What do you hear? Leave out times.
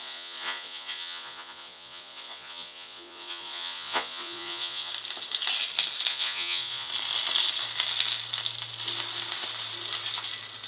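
Seer fish (vanjaram) slices sizzling steadily in shallow oil on a cast-iron dosa tawa. A steel spatula clicks and scrapes against the pan a few times as the fish is turned.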